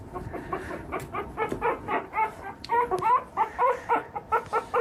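Three-week-old Havanese puppies squeaking and whimpering in a quick run of short, high little calls, about three or four a second. The calls are faint at first and grow louder a little past halfway.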